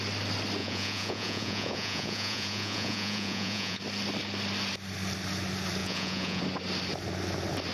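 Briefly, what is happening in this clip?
Wind buffeting the microphone and water rushing and splashing past a boat's hull, over the steady low hum of a boat motor whose pitch shifts slightly a few times.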